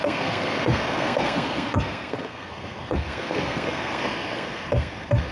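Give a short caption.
A hammer striking a chisel against a fibreglass boat hull, chipping out damaged material.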